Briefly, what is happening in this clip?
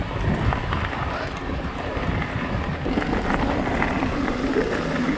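Electric mountain bike riding down a dirt trail.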